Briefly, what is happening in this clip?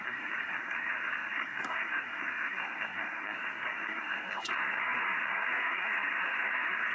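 Icom IC-7300 receiver audio in USB: a hiss of powerline-adapter interference, fluttering with rapid data bursts.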